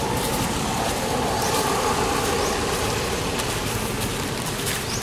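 Steady engine hum of a motor vehicle, swelling slightly about two seconds in, with a few faint high chirps.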